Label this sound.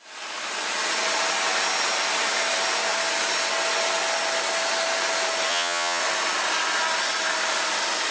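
chainsaw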